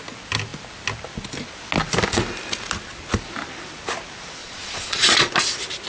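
Scissors and paper being picked up and set down on a craft desk: scattered light clicks and taps, a few sharper ones about two seconds in and near the end.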